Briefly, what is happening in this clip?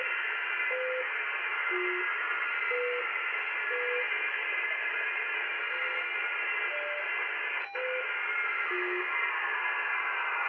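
AOR AR-8600 communications receiver in upper sideband around 3.33 MHz putting out steady shortwave band noise.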